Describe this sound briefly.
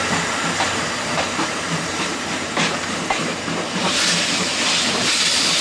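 Steam-hauled passenger train pulling away and rolling past at slow speed: steady steam hiss and exhaust noise.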